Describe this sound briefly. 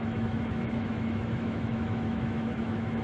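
Steady in-flight drone inside an airliner: jet engine and airflow noise with a constant low hum running through it.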